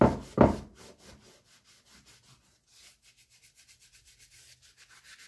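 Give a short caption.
Paper towel rubbing over the bare metal hilt of a K98 bayonet in bouts of quick strokes. The loudest sounds come early.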